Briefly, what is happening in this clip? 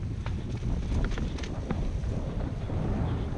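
Rushing wind buffeting a helmet-mounted camera's microphone on a fast mountain bike descent, a steady low rumble.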